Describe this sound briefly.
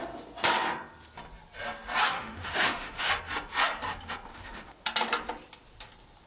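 Hand tools working small metal parts: irregular taps and knocks with scraping and rubbing between them, coming in quick clusters.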